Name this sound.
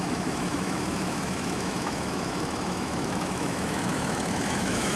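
SUV engine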